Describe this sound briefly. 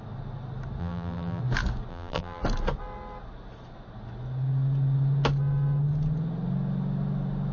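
Engine and road noise of a car driving on a highway, heard from inside the car.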